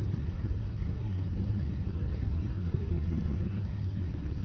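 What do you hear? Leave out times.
Cabin noise in a Boeing 787-10 taxiing: a steady low rumble from the engines at low thrust and the airliner rolling on the ground, with a faint steady hum over it.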